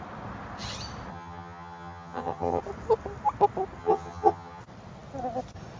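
White chicken clucking: a quick run of about eight short clucks, then one brief call near the end.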